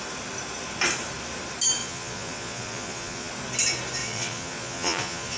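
Small steel bicycle bottom-bracket parts clinking against each other and the crank as they are fitted. There are four light metallic clicks, and the second rings briefly.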